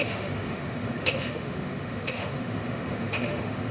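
Metal ladle knocking and scraping against a wok about once a second while stir-frying vegetables, five sharp clicks in all, over a steady sizzle from the pan.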